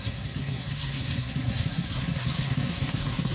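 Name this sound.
engine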